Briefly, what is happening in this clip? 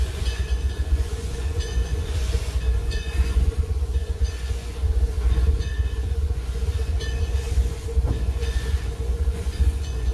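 Steam locomotive running, heard from inside its cab.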